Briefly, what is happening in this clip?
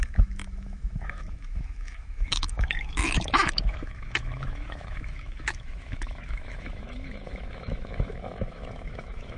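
Underwater water noise on a spearfisher's camera during the ascent: a steady low rumble with scattered clicks and a few brief gurgles.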